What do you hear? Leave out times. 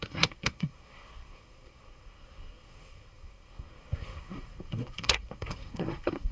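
Clicks and knocks of motorhome cabinet doors and catches being handled.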